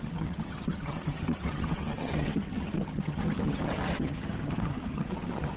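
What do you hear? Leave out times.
Wind buffeting the microphone.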